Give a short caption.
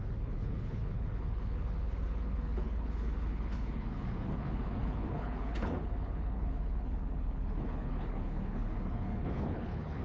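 Steady low rumble of the ro-ro ferry MV Earl Sigurd's engines and machinery running.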